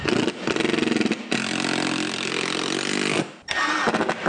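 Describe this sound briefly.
Power drill driving screws through 1x4 wood strapping into the wall, running in several stretches with short stops and some stop-start bursts between them.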